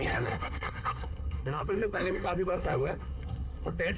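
An American Bully dog panting, its way of cooling off, over a steady low hum. A voice speaks for about a second and a half in the middle.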